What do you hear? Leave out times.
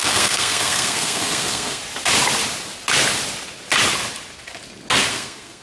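A long bamboo pole being handled and dragged through undergrowth.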